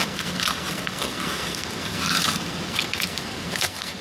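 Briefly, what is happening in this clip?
A shovel digging into creek gravel and dry leaf litter, with irregular scraping and crunching strokes.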